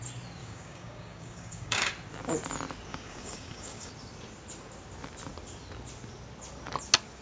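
High, thin chirps of small forest birds: short notes sliding downward, repeated on and off throughout. A brief rustle comes about one and a half seconds in, and a sharp click near the end.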